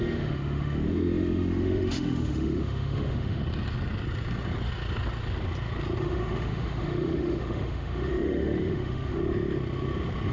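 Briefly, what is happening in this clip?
KTM four-stroke single-cylinder enduro bike engine, heard from on the bike, revving up and down over a dirt trail with chassis clatter.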